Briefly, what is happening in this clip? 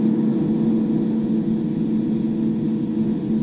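Vacuum cleaner switched on.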